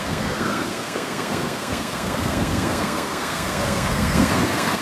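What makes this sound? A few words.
ocean waves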